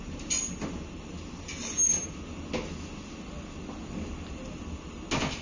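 Passenger train heard from inside the door vestibule while it runs: a steady low rumble, with several sharp knocks and clatters and two brief high squeaks, about a second and two seconds in.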